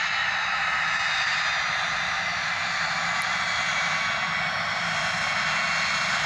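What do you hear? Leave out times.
Twin turbofan engines of a Pilatus PC-24 business jet whining at taxi power.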